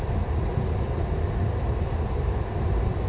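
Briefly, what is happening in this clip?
Steady flight-deck noise inside a Boeing 777: a constant low rumble with a lighter hiss above it.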